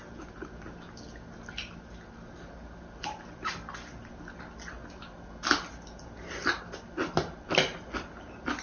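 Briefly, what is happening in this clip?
Eating sounds from two people gnawing braised pork back ribs: scattered lip smacks, sucking and small clicks of chewing, over a faint steady hum.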